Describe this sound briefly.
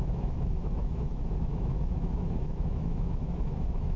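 Steady low road and engine rumble heard from inside a car's cabin while driving at highway speed.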